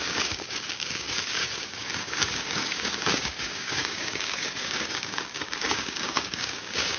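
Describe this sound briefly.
Plastic poly mailer crinkling and rustling as it is torn open by hand and a plastic-wrapped package is pulled out of it, with many sharp crackles throughout.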